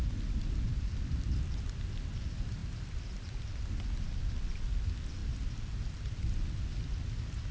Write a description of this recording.
Desde lo alto de una pequeña colina en la encrucijada del sendero hacia Santa Perpetua se siente acercándose una tormenta.